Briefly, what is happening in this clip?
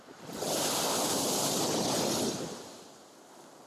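Sea waves washing onto a pebble beach and breaking against a concrete pier.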